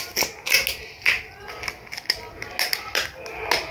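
Irregular sharp clicks and taps, about eight to ten in four seconds, from small hard plastic things being handled close to the microphone.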